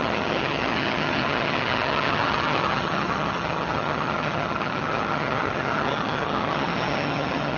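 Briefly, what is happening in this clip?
Street traffic with a heavy truck passing.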